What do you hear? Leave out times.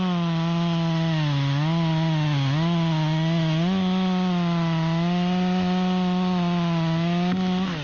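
Chainsaw cutting a rigged pin oak limb.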